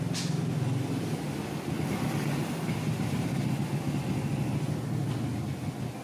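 An engine running steadily nearby with a low hum.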